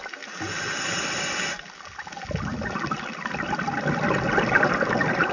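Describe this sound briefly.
Scuba regulator breathing heard underwater.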